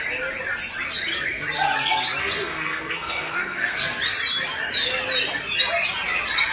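Several caged white-rumped shamas singing at once in a contest: a dense, unbroken tangle of overlapping sliding whistled phrases.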